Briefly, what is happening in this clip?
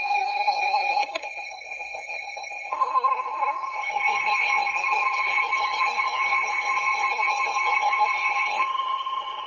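Weather alert radio sounding a fast pulsing alarm beep.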